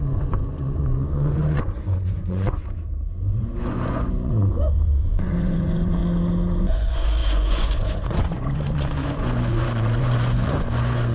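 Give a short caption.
Jet ski engine revving up and down again and again as it drives through whitewater, over the rush of spray and wind on a camera mounted on the craft.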